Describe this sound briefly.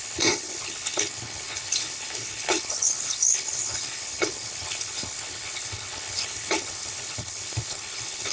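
Sliced shallots and garlic sizzling softly in oil in a pan, with a steady high hiss. A plastic spatula stirs them, scraping and clicking against the pan now and then at irregular moments.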